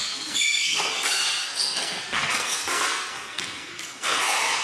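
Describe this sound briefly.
Squash rally in a reverberant court: the ball struck by rackets and smacking off the walls in a quick irregular series of hits, with short high squeaks of shoes on the wooden floor between them.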